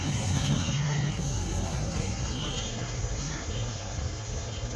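Cotton candy machine running, its spinning head giving a steady low hum over street noise.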